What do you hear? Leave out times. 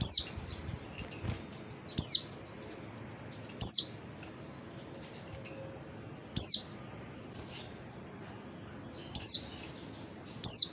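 Female white-eye (pleci) calling.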